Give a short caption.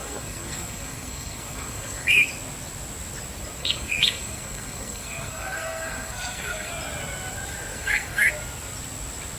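Red-whiskered bulbuls calling in short, sharp chirps, scattered one to three at a time through the stretch.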